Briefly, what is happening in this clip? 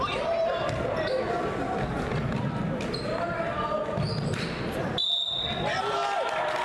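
A basketball being dribbled on a hardwood gym floor, with players' and spectators' voices echoing in the hall throughout.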